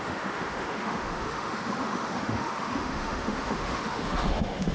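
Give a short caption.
Small, fast-flowing river: a steady rush of running water.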